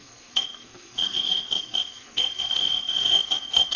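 Neutron detector's audible counter beeping, a rapid, irregular run of high-pitched pips and clicks, one per detected neutron. It starts about half a second in and crowds into a near-continuous tone by about two and a half seconds. The high count rate shows a strong concentration of slow neutrons in the polyethylene flux trap around the americium-beryllium source.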